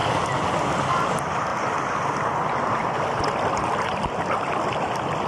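Shallow mountain stream rushing and splashing over rocks close to the microphone, a steady rush of water.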